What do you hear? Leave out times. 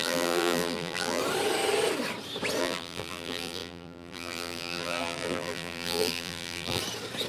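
Electric R/C monster trucks racing, their motors whining with the pitch repeatedly rising and falling as they accelerate and brake.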